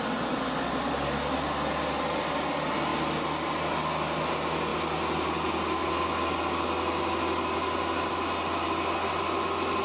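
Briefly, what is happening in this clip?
A car's front wheels spin on the rollers of a speedometer tester during a speed test, with the engine running.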